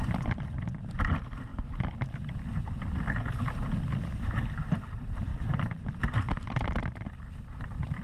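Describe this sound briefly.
Strong wind buffeting the microphone over the rush and splash of water off the hulls of a Windrush 14 catamaran sailing fast on a reach, with a heavy low rumble and the noise swelling and easing with the gusts.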